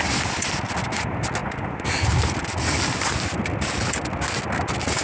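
Footsteps and rustling on a dirt path through shrubs, with scattered clicks and two sharp knocks, about half a second in and about three and a half seconds in, over a steady rushing noise.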